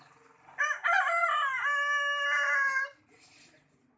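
A rooster crowing once: one loud call of about two seconds, starting about a second in, wavering at first and then held on a steady pitch before breaking off.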